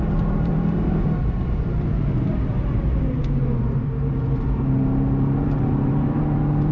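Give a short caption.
VW Golf 7 GTI TCR's turbocharged four-cylinder engine heard from inside the car under hard driving. The note falls as the car slows for a corner.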